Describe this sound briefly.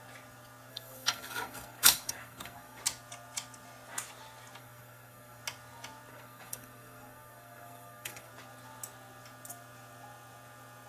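Irregular small clicks and taps of a dental pick and fingers working a new drive belt around the pulleys inside a cassette deck's transport, over a steady low hum.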